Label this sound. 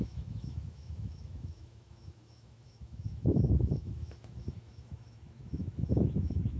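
cricket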